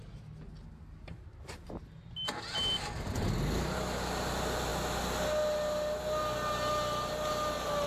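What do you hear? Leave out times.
Walker riding mower's engine running at idle.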